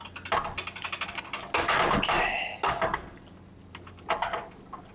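Steel parts of a shop-made machine skate clunking and knocking as a long pry bar levers its arm round to line up the bolt holes. A run of light clicks is followed by a loud knock and rattle nearly two seconds in, then a few smaller knocks.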